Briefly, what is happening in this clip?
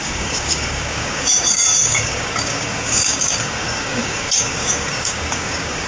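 Metal tubes of a butterfly chair frame clinking and knocking against each other and the floor as they are handled and fitted together. A few sharp metallic clinks.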